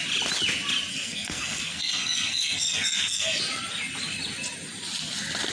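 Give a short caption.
Scattered knocks from men breaking down a brick house.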